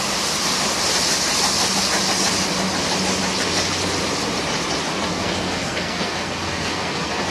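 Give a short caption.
Passenger carriages of a steam-hauled train rolling past, their wheels running on the rails in a steady, dense rolling noise.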